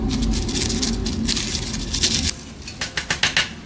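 Dry cannabis being handled and prepared close to the microphone: scattered small crackles and clicks. A low hum under them drops away about two seconds in, leaving a few sharper clicks.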